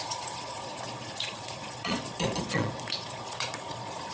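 Pork searing in hot oil in a pot: a steady sizzle, with a run of sharp clicks and knocks about halfway through.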